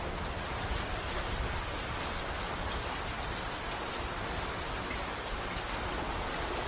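Steady rain falling, an even hiss with no distinct events.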